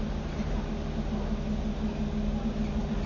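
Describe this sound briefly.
Inside an Alexander Dennis Enviro200 single-deck bus under way: a steady engine and drivetrain drone with a strong hum and low rumble.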